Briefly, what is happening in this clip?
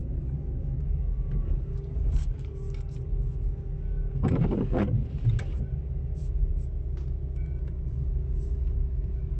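Car driving slowly on a wet road, heard from inside the cabin: a steady engine and tyre rumble with a held low hum.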